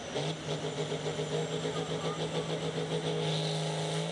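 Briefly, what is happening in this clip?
John Deere diesel pro stock pulling tractor running at full throttle under heavy load as it drags a weight-transfer sled down the track.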